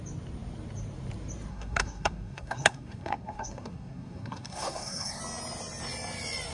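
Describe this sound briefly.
Sharp plastic clicks and knocks from a toy ambulance and its remote control being handled.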